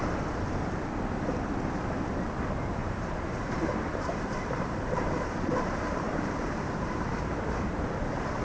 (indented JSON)
{
  "title": "Estrada Gaspar Corte-Real, Angra do Heroísmo, Portugal - Clube Nautico",
  "date": "2019-11-08 11:27:00",
  "description": "These recordings are part of the Linschoten Workshop, a work done with the students of the Francisco Drummond school of eighth year.\nA sound landscape workshop with which a mapping has been made walking the city of Angra do Heroísmo, a world heritage site, through the Linschoten map, a map of the XVi century, which draws the Renaissance city. With the field recordings an experimental concert of sound landscapes was held for the commemorations of UNESCO. 2019. The tour visits the city center of Angra. Jardim Duque da Terceira, Praça Velha, Rua Direita, Rua São João, Alfandega, Prainha, Clube Náutico, Igreja da Sé, Igreja dos Sinos, Praça Alto das Covas, Mercado do Duque de Bragança-Peixeria.\nRecorded with Zoom Hn4pro",
  "latitude": "38.65",
  "longitude": "-27.22",
  "altitude": "6",
  "timezone": "Atlantic/Azores"
}